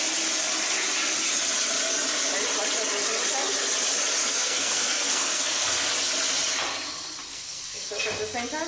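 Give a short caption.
Tankless commercial toilet flushing.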